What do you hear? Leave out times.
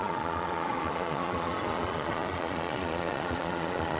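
Radio-controlled Mercedes-Benz scale heavy-haul truck driving slowly with a pipe-laden trailer, giving a steady truck-like running sound over exhibition-hall background noise.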